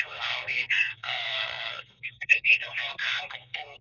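Speech only: a voice reading radio news in Khmer, with a steady low hum underneath.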